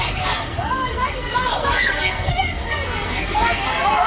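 A crowd of children chattering and shouting at play, many high voices overlapping.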